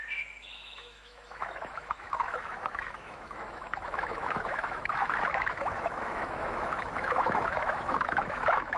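Water splashing and lapping, an irregular, continuous sloshing that starts about one and a half seconds in.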